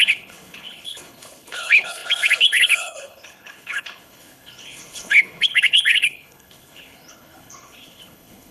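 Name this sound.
red-whiskered bulbul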